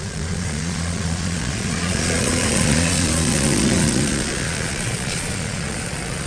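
A motor vehicle's engine passing by: it swells to its loudest about two and a half to three and a half seconds in, then fades, over a steady low traffic rumble.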